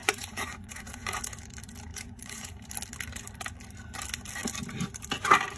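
Small clear plastic bag crinkling and crackling as fingers handle it, in irregular crackles with a louder one about five and a half seconds in.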